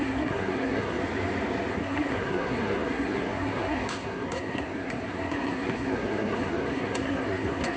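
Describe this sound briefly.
Scattered sharp clinks and knocks of ceramic against an earthenware clay pot as its lid and utensils are handled, over a steady hum.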